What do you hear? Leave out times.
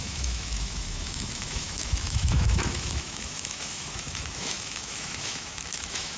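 Charcoal fire under barg kebab (thin-sliced beef in a wire grill basket) crackling and sizzling, with many scattered sharp pops.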